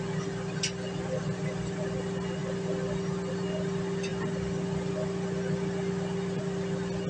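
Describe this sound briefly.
Steady low hum with a higher tone above it, unchanged throughout.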